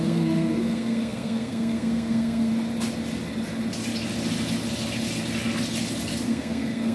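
Noodles and a fried egg sizzling in a pan on a gas stove, a hissing fry that swells for a couple of seconds past the middle, over a steady low hum.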